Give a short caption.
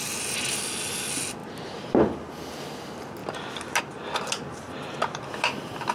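Aerosol can of silicone lubricant sprayed in four bursts onto an automatic locking hub.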